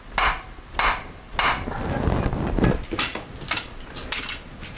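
Hammer blows driving a large screw extractor into a deformed Allen bolt in the crankshaft pulley: three sharp metal-on-metal strikes about half a second apart, then lighter taps.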